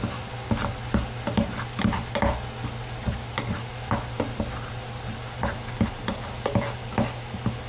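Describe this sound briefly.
A spoon scraping and knocking against a cooking pot of orzo, many short irregular clinks.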